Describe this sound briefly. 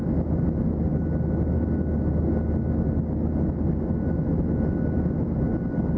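Cabin noise inside a Boeing 737-900ER in flight, heard from a seat over the wing: the steady, loud roar of its CFM56-7B turbofan engines and the airflow, with a few steady hums running through it.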